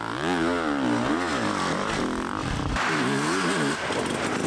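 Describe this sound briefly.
Enduro dirt bike engines revving hard, the pitch rising and falling again and again as the throttle is worked over rough ground.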